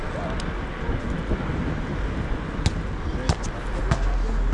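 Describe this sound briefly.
Riding noise from an Ecoxtrem Bison 800W electric scooter: a steady rumble of wind and tyres on paving.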